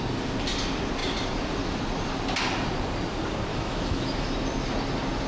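Steady low machinery hum and hiss in a rum distillery's fermentation hall, with a few sharp metallic clicks, the loudest a little over two seconds in.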